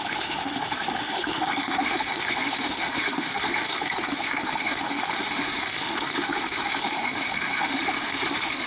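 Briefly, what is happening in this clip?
Thin stream of water pouring from a timer valve at the bottom of a hanging five-gallon bucket into a plastic bucket below, a steady splashing trickle as the bucket drains.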